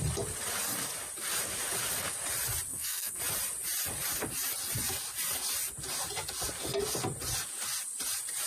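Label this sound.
paintbrush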